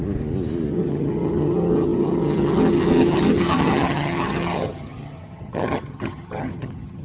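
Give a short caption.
Motocross dirt bike engines revving hard and backing off the throttle over a series of short clips.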